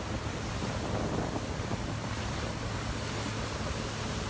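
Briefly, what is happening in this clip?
Jet ski engine running at speed with a steady hum, under rushing water spray and wind on the microphone.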